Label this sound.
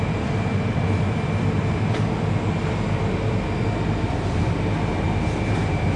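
bakery machinery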